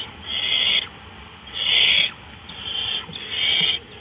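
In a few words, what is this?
barn owl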